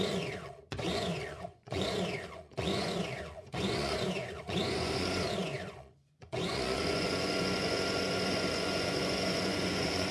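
Food processor motor running in about six short pulses, roughly one a second, each spinning up and winding down. From about six and a half seconds in it runs steadily, chopping peeled edamame and milk into a paste.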